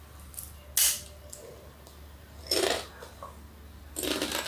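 A sharp, loud crunch as teeth snap through a crisp Jolo chip about a second in, followed by two short breathy sounds.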